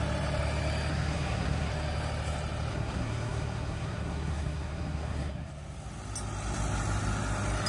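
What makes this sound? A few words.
tractor engine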